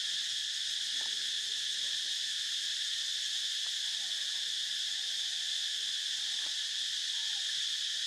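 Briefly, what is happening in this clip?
Dense insect chorus: a steady, high-pitched buzzing drone that does not change.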